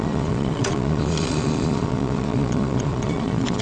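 Steady low hum from a fluorescent batten's ballast, powering an end-of-life Philips TL-D 18W tube with a blackened, burnt electrode end. A single sharp click comes about a second in.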